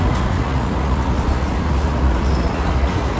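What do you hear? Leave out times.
Steady urban street noise: road traffic running past with a heavy low rumble, and faint voices in the background.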